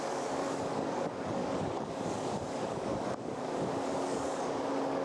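Vertical bandsaw running: a loud, steady hiss with a low hum underneath.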